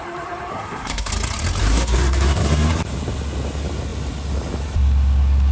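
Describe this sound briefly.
Light propeller aircraft's engine and propeller.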